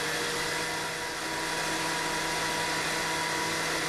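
Electric stand mixer running steadily at high speed, its whisk beating thickened cream: a steady motor whine with a slight dip about one and a half seconds in.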